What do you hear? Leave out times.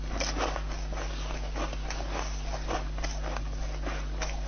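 A person biting and chewing crumbly purple pastries close to a lapel microphone, a steady run of sharp, wet crunches with a few louder bites, over a low steady hum.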